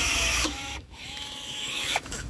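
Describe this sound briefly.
Battery-powered rivet gun setting a 3/16-inch rivet.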